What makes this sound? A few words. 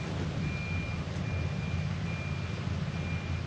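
reversing alarm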